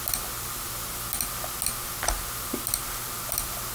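A series of faint computer mouse clicks, unevenly spaced, several heard as quick double ticks.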